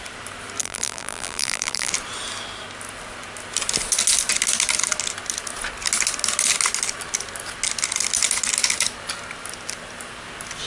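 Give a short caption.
Typing on a computer keyboard.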